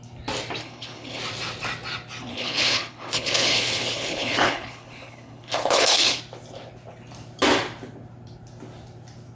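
Hard plastic toy track pieces being handled and pressed onto a plastic tower. Rustling and clattering, with sharp plastic snaps or knocks about four and a half, five and a half and seven and a half seconds in as the track section clicks into place.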